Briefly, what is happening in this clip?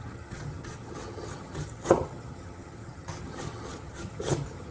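Chef's knife slicing a whole onion into rings on a thick wooden cutting board.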